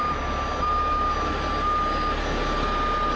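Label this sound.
tow truck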